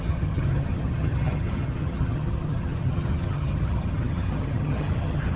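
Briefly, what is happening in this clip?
A manifest freight train's cars rolling past, steel wheels on the rails making a steady, loud, low rumble.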